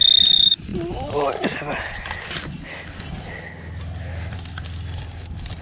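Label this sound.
pinpointer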